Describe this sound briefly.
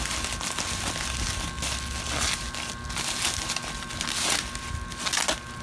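Plastic bubble-wrap mailer crinkling and crackling as it is handled and opened, with a few louder crackles. A ceiling fan hums steadily underneath.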